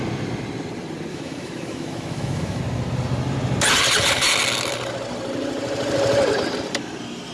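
Suzuki Gixxer SF 250's single-cylinder engine being electric-started and running, with a harsh abnormal noise about four seconds in. The workshop traced this noise to the starter motor mounted on the engine, not to the engine itself.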